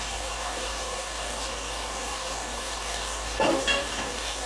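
Chicken thighs sizzling steadily in barbecue sauce in a pan. About three and a half seconds in, a metal saucepan is set down on the gas stove's grate with a clank and a brief ring, and knocks once more just after.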